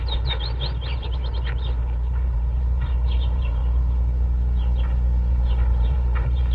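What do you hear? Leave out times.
Small birds chirping in short, high, falling notes.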